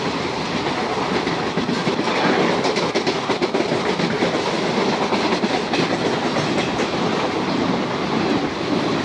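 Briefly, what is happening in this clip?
Horn of a train crossing at speed on the next track.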